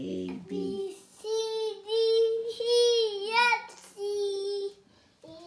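A toddler singing: a few short syllables, then long, loud held notes that waver and bend, and a last softer held note about four seconds in.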